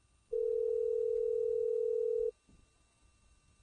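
Telephone ringback tone heard through a computer web call: one steady two-second ring, meaning the line is ringing at the far end and has not yet been answered.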